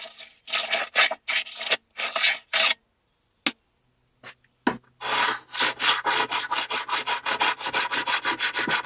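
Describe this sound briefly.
Rusty steel bayonet blade being scrubbed by hand with an abrasive.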